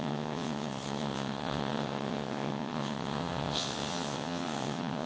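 Giant robot Eagle Prime's V8 engine running, its pitch rising and falling as it works, with a short hiss about three and a half seconds in.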